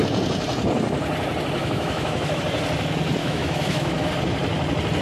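Motorcycle engine running at a steady cruising speed while riding, with wind and road noise on the microphone.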